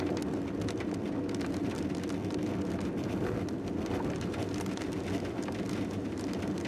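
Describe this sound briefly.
Heavy rain drumming on a car while it drives a wet road, heard from inside the cabin.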